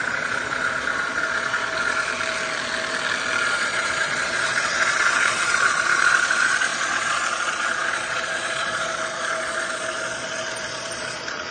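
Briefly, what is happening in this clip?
O-gauge model train running around the layout.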